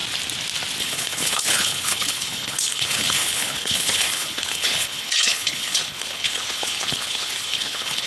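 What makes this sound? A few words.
rain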